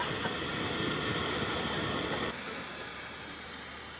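Steady rumbling, crackling noise of a small fire burning along a cable or pipe on a wall, dropping in level about two and a half seconds in.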